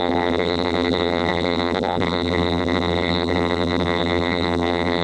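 Steady, high-pitched night chorus, two wavering shrill tones over a constant hiss, typical of a tropical night of insects and whistling frogs. One short clack about one and a half seconds in, fitting a cue striking a pool ball.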